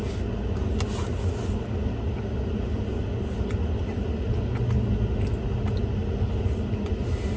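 Steady low rumble of a parked vehicle's engine idling, heard from inside the cab, with a few faint clicks.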